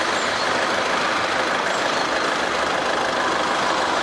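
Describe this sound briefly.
Level-crossing warning bell (Läutwerk) ringing continuously in rapid, even strokes, signalling that the crossing is closed with the barriers down.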